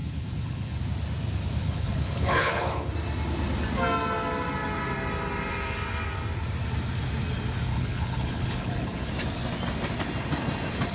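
Norfolk Southern diesel freight locomotives blowing their horn for a grade crossing as they pass: a short blast about two and a half seconds in, then a long blast whose pitch drops as the lead unit goes by, over a heavy engine rumble. In the second half the locomotives give way to freight cars, their wheels clicking over the rail joints.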